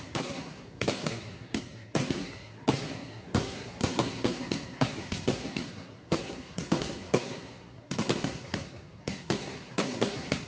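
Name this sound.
fireworks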